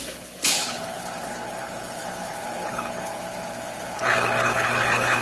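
Monarch 10EE lathe running on a test after its spindle drive and gear train were reworked: a sharp click about half a second in, then a steady machine hum with several held tones. About four seconds in it steps up to a louder, busier running sound.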